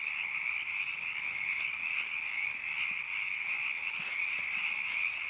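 A dense chorus of frogs calling, blending into one steady high-pitched trill.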